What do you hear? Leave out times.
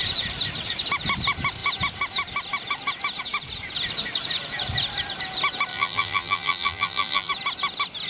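Baby chicks peeping continuously with rapid high chirps.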